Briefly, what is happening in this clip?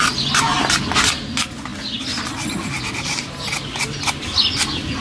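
Small parts of an ATV carburetor being handled and fitted together: a string of light clicks and scraping.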